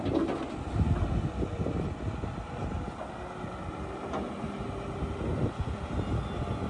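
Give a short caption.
Mack LR front-loader garbage truck working its Curotto-Can automated arm: engine and hydraulics running steadily, with pitch glides as the can is worked over the cab and lowered.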